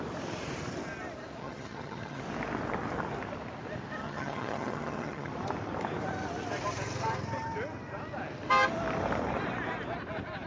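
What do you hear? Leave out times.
Race vehicles passing close by on a cobbled road: a motorbike and a team car going by, with spectators shouting.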